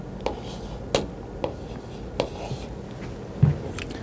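Chalk writing on a chalkboard: a few short taps of the chalk against the board with light scratching strokes between them. A brief low sound comes near the end.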